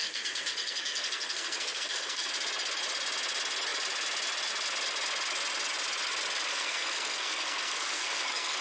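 Simplex 0-6-0 5-inch gauge live steam locomotive running, its exhaust beating rapidly, about six or seven beats a second, the beats blurring into a steady rush after a second or two.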